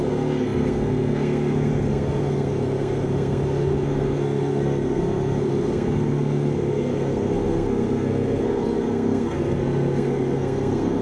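A 3D-printed RC Benchy boat's electric drive motor running under way, with a steady low hum whose pitch and strength shift a little every second or so over water noise.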